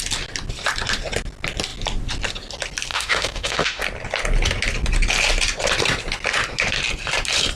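Gift wrapping being crinkled and torn open by hand around a small package, an irregular run of crackles that grows busier in the last few seconds.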